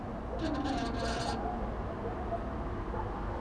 Risiera di San Sabba, Trieste, Italy - front door to the prison cells - squeaks ...